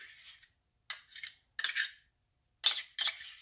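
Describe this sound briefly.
Metal spoon scraping and clinking against a stainless steel measuring cup as peanut butter is worked out of it into a glass measuring cup: about six short scrapes with quiet gaps between them.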